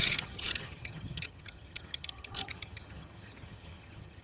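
Spinning reel being handled: a rustle of hands close to the microphone, then a string of small, irregular mechanical clicks from the reel for about two seconds.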